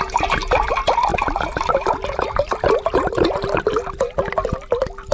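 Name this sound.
liquid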